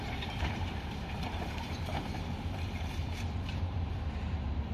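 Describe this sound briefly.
Hyundai crawler excavator's diesel engine running steadily, with several bursts of clattering and crashing as its bucket works and drops broken concrete blocks and rubble.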